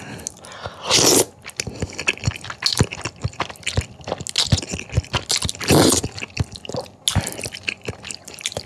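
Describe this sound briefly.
Close-miked eating of thick jajangmyeon udon noodles in black bean sauce.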